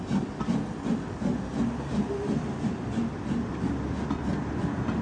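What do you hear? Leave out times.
Somerset & Dorset Joint Railway 7F 2-8-0 steam locomotive No. 88 pulling away with its train. First there is a steady hiss of steam.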